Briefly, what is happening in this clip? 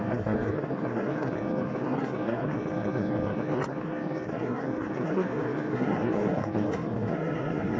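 Diesel engine of a Kenworth semi tractor idling close by, a loud, steady running sound, with wind noise on the microphone.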